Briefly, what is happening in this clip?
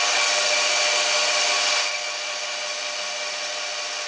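Vertical milling machine running.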